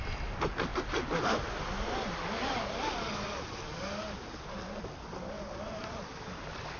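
Pro Boat Zelos 36 radio-controlled catamaran running out on the water, its electric motor whine rising and falling in pitch with the throttle, over wind and waves. A few short sharp noises come in the first second and a half.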